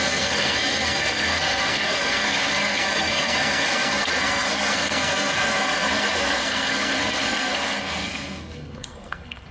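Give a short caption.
Wall urinal's flush valve (flushometer) flushing.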